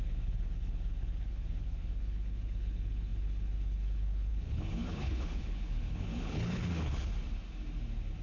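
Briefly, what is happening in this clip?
A 1991 Chevrolet Camaro's 3.1-litre V6 idles steadily.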